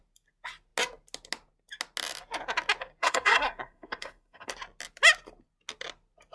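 Latex modelling balloons squeaking and rubbing as fingers grip them and a marker pen draws on the surface: a string of short scratchy rubs broken by brief squeaks, some gliding up in pitch.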